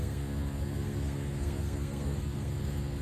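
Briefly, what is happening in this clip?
Heavy diesel engine of the ore-unloading machinery running steadily with a deep, even hum.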